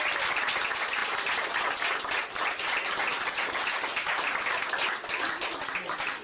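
Many people applauding: a steady, dense clapping from a crowd of guests that thins out near the end.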